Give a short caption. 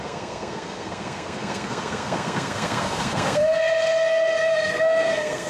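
Double-headed steam train, SR West Country pacific 34028 Eddystone with BR Standard Class 4 tank 80136, growing louder as it approaches.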